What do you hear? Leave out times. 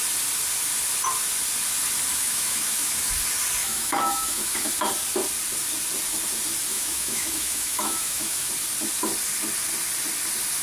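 Grated bottle gourd sizzling in hot ghee in an aluminium frying pan, with a few sharp knocks of a spoon against the pan.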